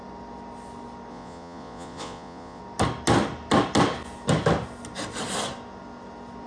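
Hammer tapping small nails into a wooden board: about eight quick strikes starting about three seconds in, the last few lighter.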